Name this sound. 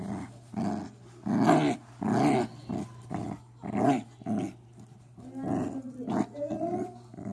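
dog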